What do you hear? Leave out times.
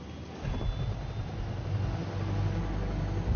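Helicopter running.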